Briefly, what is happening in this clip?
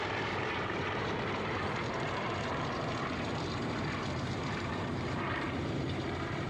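Piston-engine propeller aircraft flying overhead. First comes the steady drone of a twin-engine B-25 Mitchell bomber.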